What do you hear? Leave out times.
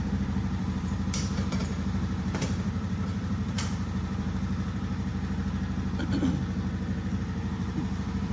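Predator 459 single-cylinder engine idling steadily on a go-kart buggy.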